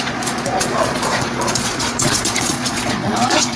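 Two dogs play-wrestling, their claws clicking and scrabbling on a hard floor, with a few faint whines.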